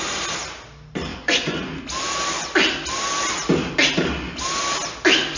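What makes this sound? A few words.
beatboxing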